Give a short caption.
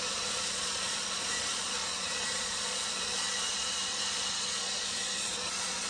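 Homemade wooden band saw running and its blade cutting through plywood, a steady machine noise with a low motor hum.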